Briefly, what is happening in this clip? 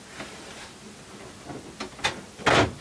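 Knocks, clicks and rustling as a person crawls under a bed and handles things at a fuse panel.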